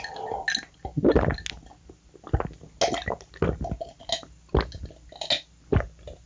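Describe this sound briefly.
Close-miked chewing of sauce-coated bone-in fried chicken.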